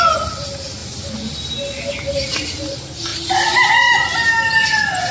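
Rooster crowing twice: the end of one crow fades in the first half second, then a full crow starts about three and a half seconds in and lasts nearly two seconds.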